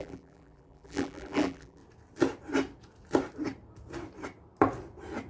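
Kitchen knife slicing through a bunch of green onions on a plastic cutting board: about a dozen crisp cuts, mostly in pairs, with the sharpest about four and a half seconds in.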